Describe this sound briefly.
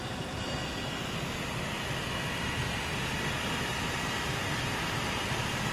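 Automatic hot-air welding machine for PVC tarpaulin running, its blower giving a steady rush of hot air with a faint high whine.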